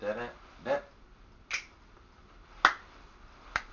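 A man briefly sings "da da", then three sharp clicks, about a second apart, the second the loudest.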